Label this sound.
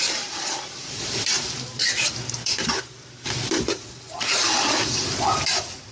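frying meat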